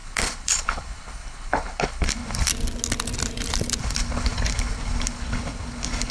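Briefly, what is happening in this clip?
Scattered small clicks, taps and crinkling rustles of hands handling wiring parts and plastic.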